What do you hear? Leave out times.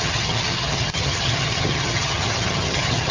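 Backyard pond waterfall: water spilling steadily over a rock ledge and splashing into the pond, a continuous chuckling trickle, with a low steady rumble underneath.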